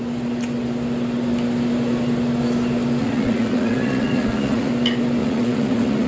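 A steady electrical appliance hum with a couple of faint light clicks.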